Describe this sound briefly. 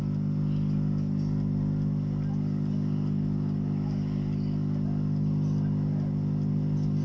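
Hot air rework station's blower running with a steady, even hum while its nozzle heats a phone's circuit board.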